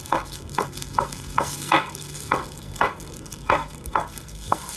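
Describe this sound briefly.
Chef's knife slicing pork sausage (moo yor) into strips on a bamboo cutting board.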